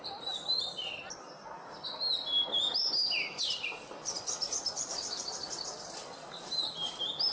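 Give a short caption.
Oriental magpie-robin (kacer) singing: repeated phrases of quick, high whistled notes, now and then broken by a rapid buzzy trill.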